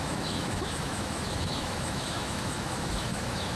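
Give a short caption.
Outdoor ambience: rapid high chirps repeating in short runs throughout.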